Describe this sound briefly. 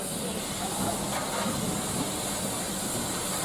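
LMS Jubilee class 4-6-0 steam locomotive 45699 Galatea giving off a steady hiss of steam, with faint voices behind it.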